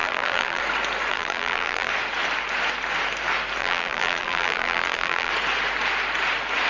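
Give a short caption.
Large audience applauding.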